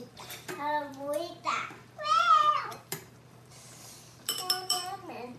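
A small child's voice talking in short high-pitched phrases, with a few sharp clinks of utensils on dishes near the end.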